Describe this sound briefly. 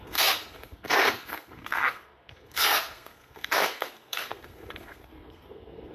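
Brown packing tape being pulled off the roll in a string of about twenty short, loud, screechy rips, coming in irregular bunches.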